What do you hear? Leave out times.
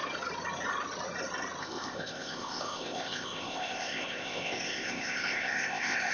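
Borewell drilling rig running: a steady, dense mechanical rattle over engine noise.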